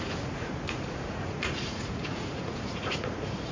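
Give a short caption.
A sheet of printer paper being folded and creased by hand: scattered rustles and crinkles with sharp creasing snaps.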